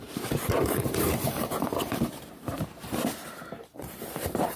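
Cardboard toy box being handled and opened: uneven rustling and scraping with a few sharp clicks as the tape holding its flaps is worked loose.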